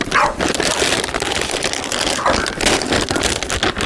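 Plastic dog-food sack crinkling and crackling as it is handled and opened at the top, with many quick clicks and rustles.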